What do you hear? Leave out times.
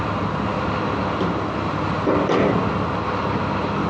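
Demolition excavator running steadily while its grapple tears at a steel roof frame.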